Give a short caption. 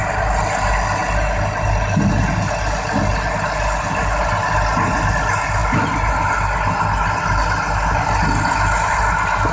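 Crawler bulldozer's diesel engine running with a steady low rumble.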